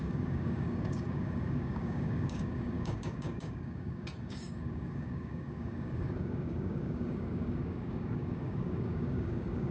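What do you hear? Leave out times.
A steady low rumbling hum.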